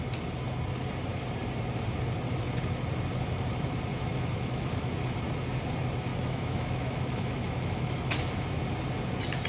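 Fire engine's motor running steadily at the fire scene: an even, low rumble. A couple of faint clicks come near the end.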